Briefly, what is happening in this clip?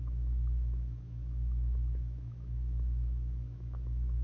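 Low underwater rumble with a steady hum, picked up by a camera submerged in a swimming pool.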